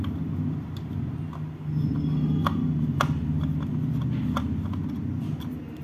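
Precision screwdriver working a small screw out of the plastic case of a battery charger: a low, uneven rubbing with scattered small clicks, getting louder about halfway through.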